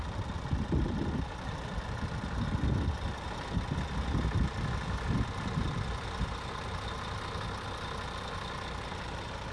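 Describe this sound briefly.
Scania R450 tractor unit's 13-litre six-cylinder diesel idling steadily.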